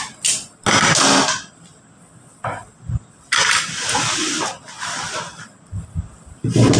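Small scissors snipping through thin popiah wrappers, with the papery sheets rustling and a few knocks against plates. The sounds are short and irregular, with a longer rustle about three and a half seconds in and the loudest knock about six and a half seconds in.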